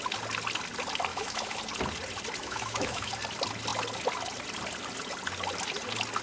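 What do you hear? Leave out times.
Water trickling and pouring in thin streams off a mossy stone ledge: a steady running patter of many small splashes.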